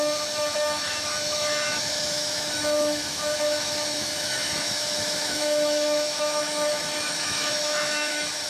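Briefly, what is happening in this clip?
CNC router spindle whining at a steady high pitch while its bit carves a relief pattern into a wooden door panel, with a continuous hiss of cutting. The whine wavers and breaks up now and then as the cutter works through the wood.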